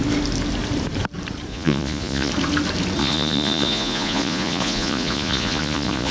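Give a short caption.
Chekkalu (rice-flour crackers) deep-frying in a kadai of hot oil: steady sizzling and bubbling.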